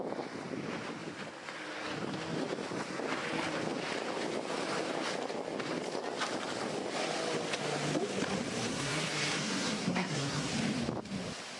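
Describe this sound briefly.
Small speedboat's motor running at speed, its pitch shifting as it goes, over the hiss of water spray and wind on the microphone.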